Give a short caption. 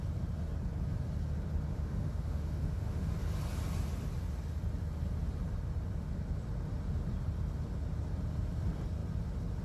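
Steady low rumble of a car driving on a wet road, heard from inside the cabin, with the hiss of tyres on wet tarmac.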